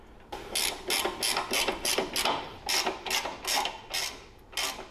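A 16 mm ratcheting wrench clicking rapidly, about four clicks a second with a short pause near the end, as the handlebar clamp bolts are run down.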